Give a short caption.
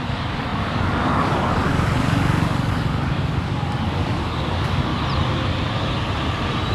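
Road traffic.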